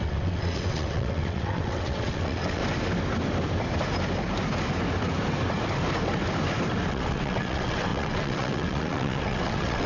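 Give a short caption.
Passenger train running through the station, a steady loud low hum with rail and wheel noise over it.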